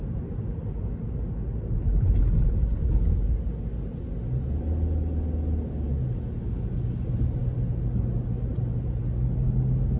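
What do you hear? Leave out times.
Car cabin noise while driving on a wet road: a steady low rumble of engine and tyres, the engine's hum stepping up and down in pitch several times.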